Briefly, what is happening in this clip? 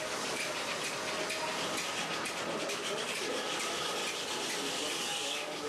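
Steam-powered circular sawmill running with a loud mechanical noise and hiss of steam.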